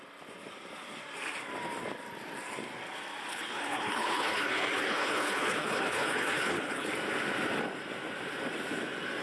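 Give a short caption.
Motorbike engine running at low road speed.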